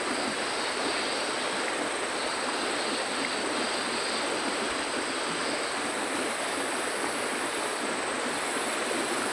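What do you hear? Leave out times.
Steady rush of river water flowing.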